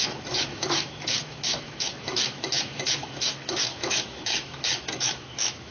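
Ratcheting wrench clicking as it turns a bolt, in quick even back-and-forth strokes of about three a second.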